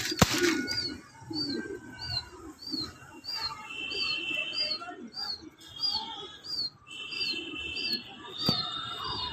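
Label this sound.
pigeon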